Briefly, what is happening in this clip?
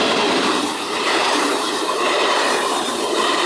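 Electric locomotive-hauled passenger train of Corail coaches passing at speed, its wheels rumbling on the rails. The sound builds as it approaches.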